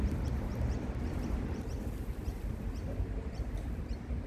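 Outdoor park ambience: small birds chirping again and again in short high calls over a steady low rumble.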